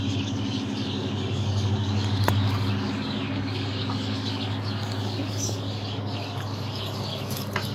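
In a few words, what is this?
birds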